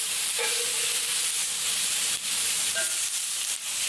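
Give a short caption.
Sliced onions and bell peppers sizzling in a hot cast-iron skillet on a gas grill. The sizzle starts suddenly as the onions hit the pan. Scattered clicks and scrapes come from tongs stirring against the iron.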